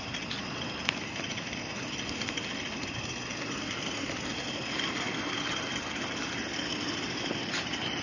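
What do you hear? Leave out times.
Live-steam garden-scale Forney tank locomotive running along its track: a steady hiss of steam with the running noise of the engine and wheels on the rails.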